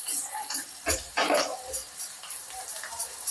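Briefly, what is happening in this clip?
A spoon stirring and clinking in a small pan as mustard seeds, garlic and red chillies fry in hot oil for a tadka, with irregular metallic clicks and scrapes over a light sizzle.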